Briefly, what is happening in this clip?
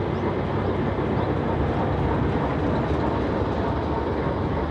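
Diesel locomotive engines running steadily, a continuous low rumble.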